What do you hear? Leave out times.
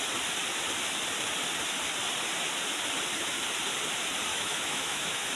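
Fast river rapids rushing over boulders: a steady, even noise of white water that does not change throughout.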